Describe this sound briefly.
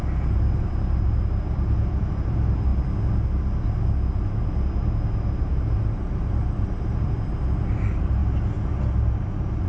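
Jet airliner engines heard from inside the cabin, running steadily at low power.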